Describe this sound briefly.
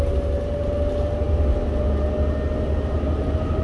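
Inside a 2008 New Flyer C40LFR natural-gas transit bus under way: a steady low engine and road rumble.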